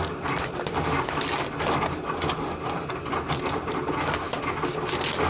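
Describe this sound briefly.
Small clicks and taps of paper stickers being peeled and pressed, over a steady low hum.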